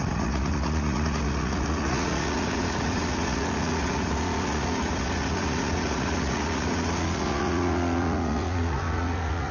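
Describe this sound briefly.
Drag-racing V8s at the starting line.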